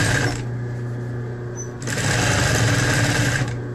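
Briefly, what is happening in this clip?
Industrial sewing machine stitching a hem through terry towel and bias tape in four bursts.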